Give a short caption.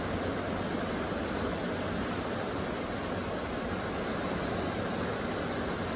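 Steady rush of ocean surf and wind, an even noise with no distinct breaks or claps.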